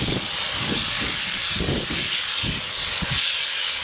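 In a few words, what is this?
steam locomotive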